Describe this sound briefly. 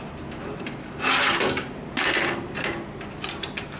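Plastic and metal parts of a rackmount server case being pulled out and handled: irregular scrapes, rubs and clatters.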